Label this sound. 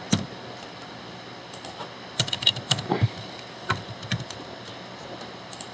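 computer keyboard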